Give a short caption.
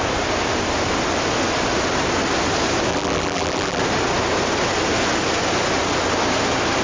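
Lake Superior surf: waves breaking close by, a loud, even, steady rush of water.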